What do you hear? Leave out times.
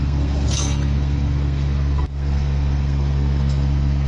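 Steady low hum of an electric motor running.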